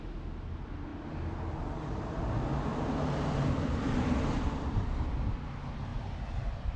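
A vehicle passing by on the road, its noise swelling to a peak about halfway through and then fading away.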